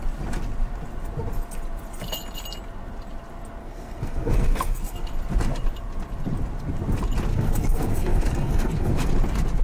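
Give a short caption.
Toyota 4Runner driving over a rough, bumpy dirt road, heard from inside the cabin: a steady low rumble of engine and tyres with frequent knocks and rattles of the body and loose gear over the bumps.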